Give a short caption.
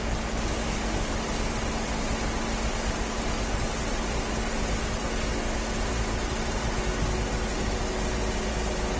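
John Deere combine running steadily while harvesting soybeans: a continuous engine-and-machinery drone with a steady hum.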